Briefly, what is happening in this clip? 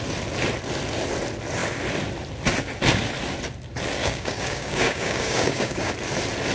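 Thin plastic bags and plastic wrapping crinkling and rustling in irregular crackles as a heavy wrapped package is unwrapped by hand.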